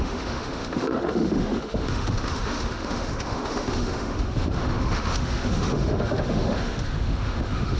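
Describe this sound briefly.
Wind buffeting the microphone over a continuous low rumble and rattle of tyres on a dirt trail during a fast mountain-bike descent.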